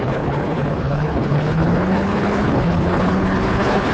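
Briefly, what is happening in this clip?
Snowmobile with a 503 Rotax two-stroke engine riding along.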